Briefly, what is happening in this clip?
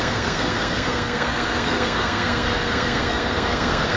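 Radio-controlled model aircraft's motor and propeller heard from a camera on board, under heavy wind rush over the microphone. A high thin whine slowly rises and falls in pitch several times as the plane flies.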